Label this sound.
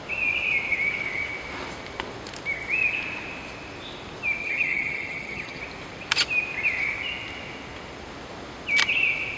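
bird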